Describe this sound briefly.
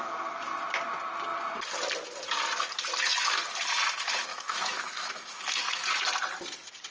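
Scrubbing plastic dish-rack parts with a small detergent-soaked brush at a stainless steel sink, with tap water running and splashing. Brush scraping alternates with short clicks and knocks of plastic against the sink.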